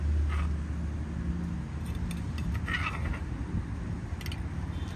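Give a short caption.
Metal spoon clinking and scraping against a clay papaya-salad mortar as the salad is scooped into a plastic bag.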